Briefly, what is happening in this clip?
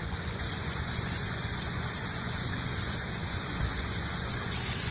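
Small garden waterfall splashing steadily over rocks into a koi pond.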